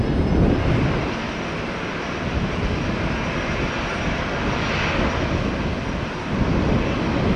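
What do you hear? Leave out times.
Airliner engine noise.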